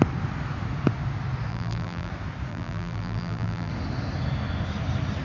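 Steady low rumble of outdoor background noise, with a few faint clicks in the first half.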